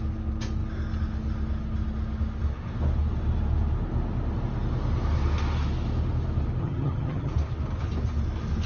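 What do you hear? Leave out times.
Cabin noise of a moving diesel route bus: the engine and road rumble run continuously.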